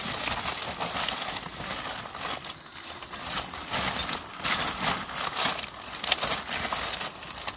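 Rummaging through a box of belongings: plastic crinkling and rustling, with irregular small clicks and knocks as items are picked up and moved.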